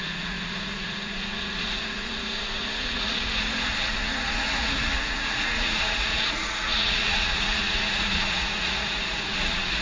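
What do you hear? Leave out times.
Snowmobile engine running under throttle while riding.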